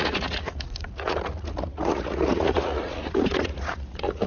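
Gravel crunching and scraping as Race Ramps car ramps are handled and set down on the ground beside a trailer, with a few sharp knocks in an irregular run of noise.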